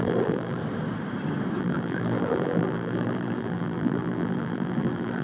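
JR West 223 series electric train running along the track, heard from inside the front of the car: a steady rumble of wheels on rails with a few light clicks.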